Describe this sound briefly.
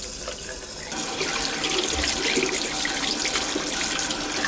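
Water running steadily from a tap, as at a sink.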